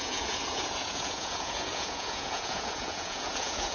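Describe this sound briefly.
A thick jet of water gushing from a tubewell outlet pipe into a concrete tank, a steady rushing, churning noise, with bathers splashing in the water.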